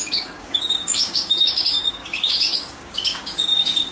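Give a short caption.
European goldfinches chirping, the begging of nestlings being fed by their mother.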